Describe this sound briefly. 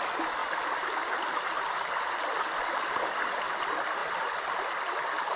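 A trout river flowing: a steady, even rush of running water.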